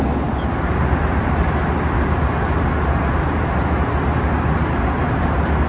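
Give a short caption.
Steady rush of airflow and engine noise inside an Airbus A340's passenger cabin in flight.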